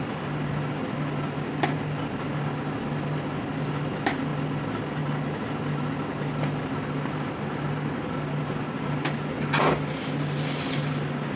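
Steady mechanical hum with a low throb pulsing about twice a second, and a few faint clicks and a short scrape as a knife scores a sheet of set dark chocolate into squares.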